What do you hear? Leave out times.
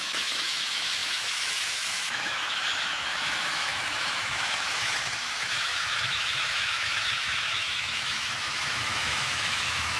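HO scale model trains running on sectional track: a steady rushing hiss of wheels on rails, with a faint whine that comes and goes.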